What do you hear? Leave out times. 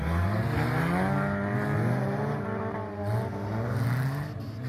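Several old cars' engines racing on a muddy dirt track, revving up and down with overlapping rising and falling pitches as they accelerate through the corners.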